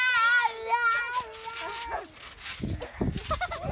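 A child's long wordless vocal sound, held for about two seconds with a wobbling, shaky pitch. Low thumps follow near the end, from bouncing on the trampoline with the phone.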